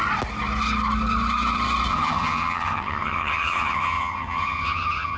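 A car's tyres squealing continuously under wheelspin, with its engine revving underneath; the screech eases off near the end.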